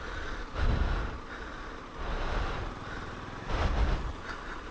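Noise of a motorcycle ride over a rough dirt track: a steady low rumble of wind and road noise on the rider's microphone, surging louder about a second in and again near the end.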